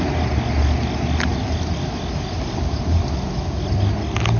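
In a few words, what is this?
insects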